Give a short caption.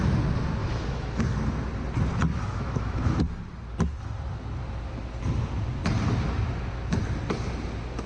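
A basketball bouncing on a court in uneven runs of sharp, single bounces, with players' voices now and then.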